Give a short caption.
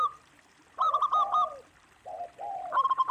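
Zebra dove (local perkutut) singing: bursts of rapid staccato cooing, a quick high run of notes together with lower, falling coo notes, repeated over and over with a few short pauses.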